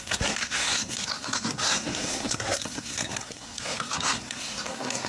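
Kitchen knife skinning and slicing a raw pike fillet on a wooden cutting board: scraping strokes through flesh and skin, with many irregular clicks and knocks of the blade on the board.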